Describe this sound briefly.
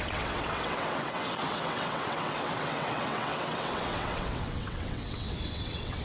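Outdoor ambience of running or lapping water, a steady rushing noise.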